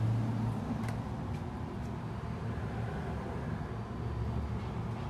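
Steady low electric hum of a hydraulic elevator's pump unit running while the car travels, with a faint click about half a second in.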